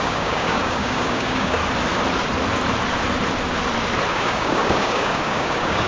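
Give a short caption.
Sea water rushing and splashing along the hull of a sailing yacht under way, with wind.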